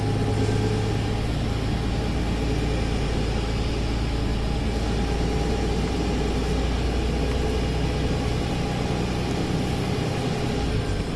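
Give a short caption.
Mercedes-Benz Citaro C2 LE city bus's diesel engine and Voith automatic gearbox, heard from inside the passenger cabin. The bus accelerates.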